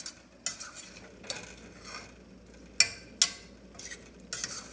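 A utensil stirring macaroni and cheese in a stainless steel saucepan, scraping and clinking against the pot. Two sharper clinks about three seconds in.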